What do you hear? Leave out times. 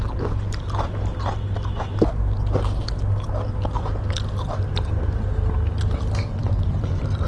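Close-miked eating sounds of two people eating rice and fish curry by hand: chewing, biting and wet mouth sounds, with many short sharp clicks. A steady low hum runs underneath.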